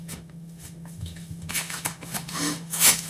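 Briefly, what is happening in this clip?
Panini Euro 2020 sticker packets being torn open by hand and the stickers flicked through: a run of short ripping and rustling sounds of paper wrappers and stiff stickers.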